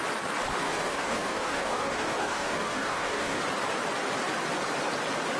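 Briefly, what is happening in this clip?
River water rushing loudly and steadily, with a few dull low bumps.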